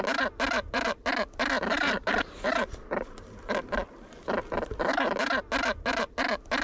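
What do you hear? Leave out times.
Northern gannets calling in their breeding colony: harsh calls repeated in rapid pulses.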